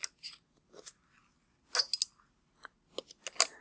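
Metal binder clips being snapped onto the edges of a clear plastic two-piece ball mold: a scattered series of short, sharp clicks, in several clusters as each clip goes on.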